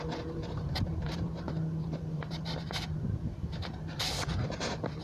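Handling noise from a handheld phone's microphone: light rubbing and scattered small clicks, over a faint steady low hum.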